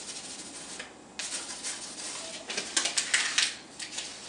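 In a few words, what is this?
paper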